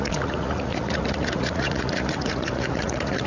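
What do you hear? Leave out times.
North American beaver gnawing bark off a green stick held in its forepaws.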